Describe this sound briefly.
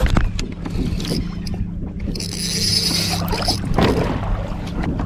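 Water and hull noise on a fishing kayak over a steady low hum.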